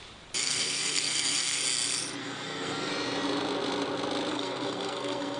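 Electric bench grinder grinding shell: a harsh, high grinding sound starts suddenly about half a second in and lasts about two seconds, then the grinder keeps running more quietly.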